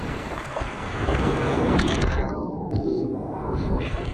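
Whitewater of a breaking wave rushing and splashing around a camera held at the water's surface; about halfway through the sound goes muffled for roughly a second as the camera dips under, then opens up again.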